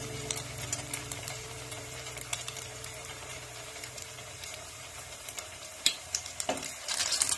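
A stuffed Moghlai paratha deep-frying in a wok of hot oil: a steady sizzle with many small crackles. About six and a half to seven and a half seconds in come a few louder clicks and splashes as a slotted metal spatula works the paratha in the oil.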